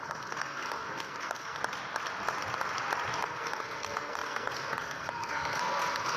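Spectators clapping in a gym, a spread of applause with sharp single claps standing out at a fairly even pace of about three a second.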